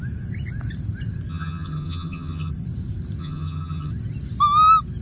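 Baby macaque calling out twice near the end, each call a loud pitched cry about half a second long, the second cut short: a lone baby calling for its companions. Behind it, a thin high note repeats over and over, with faint chirps.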